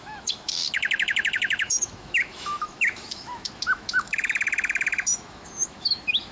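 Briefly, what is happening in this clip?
Birdsong recording of rapid chirping trills and short whistled notes.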